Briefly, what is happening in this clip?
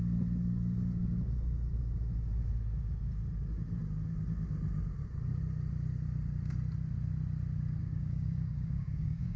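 Motorcycle engine running while riding, heard from a camera mounted on the bike, mostly at a steady pitch.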